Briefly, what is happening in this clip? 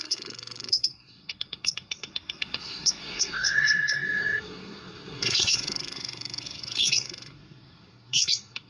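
Lovebird chattering in long, very fast trilled runs, the 'ngekek' prized by lovebird keepers, used as a bait call to provoke other lovebirds.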